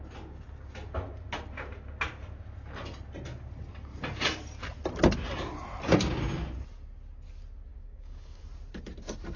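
Cab door of a John Deere 245 excavator being opened, with a string of clicks, knocks and scuffs as someone climbs up into the cab; the loudest knocks and a short scrape come about halfway through.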